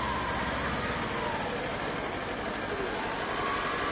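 Kawasaki Ninja 400 parallel-twin engine idling in slow, congested street traffic, with a steady low rumble of surrounding vehicles. A thin tone slowly rises and falls above it.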